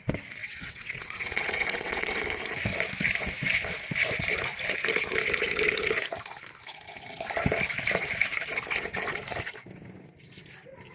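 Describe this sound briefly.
Kitchen tap running into a plastic bowl of brown rice in a stainless steel sink while a hand swishes the grains, rinsing the rice until the water runs clear.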